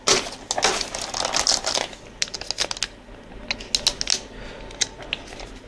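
Clear plastic accessory bag crinkling and rustling in the hands, with scattered light clicks of handling through the rest.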